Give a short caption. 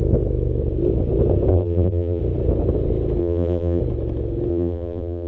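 Honda NC700's parallel-twin engine running steadily under way on a dirt road.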